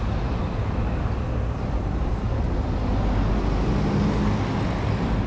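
City street traffic: a steady low rumble of passing cars, with one vehicle's engine growing louder around three and a half to four and a half seconds in.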